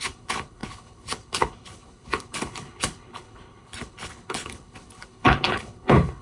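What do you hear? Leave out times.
A deck of tarot cards being shuffled by hand.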